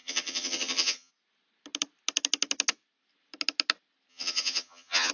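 Hammer driving nails into black alder boards with quick, light taps, about ten a second, in several short runs separated by brief pauses.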